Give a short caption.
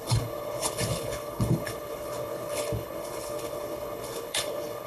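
Mostly near silence with a faint steady hum, broken by small clicks and light scraping of a thin metal tool prying at a plastic part of a power bank's housing.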